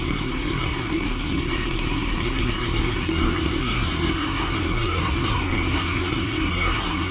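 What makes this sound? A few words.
engine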